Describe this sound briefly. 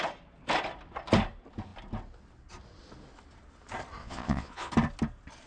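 Irregular knocks, clicks and clatter from an aluminium ladder being handled and climbed.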